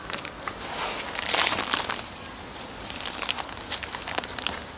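A plastic bag of dry cat food crinkling as kibble is poured out onto stone paving, loudest about a second in, followed by a run of small scattered clicks.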